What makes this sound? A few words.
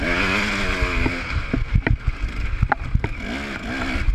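dirt bike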